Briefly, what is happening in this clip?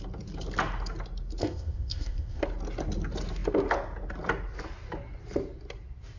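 Irregular clicks, taps and rattles of plastic wiring-harness connectors and cables being handled and routed in a car's engine bay, over a low steady hum.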